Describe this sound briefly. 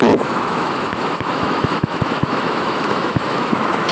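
Steady rush of a swollen, muddy river in flood. Scattered clicks and knocks run over it.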